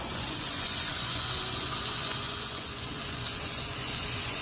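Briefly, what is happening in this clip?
Food sizzling in a frying pan.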